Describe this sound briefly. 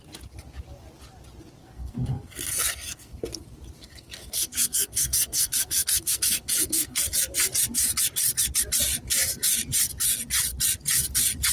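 Hand scrubbing of small diesel engine parts in a parts-washing tray.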